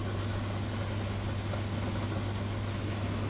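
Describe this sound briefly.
Steady low hum of an aquarium pump running.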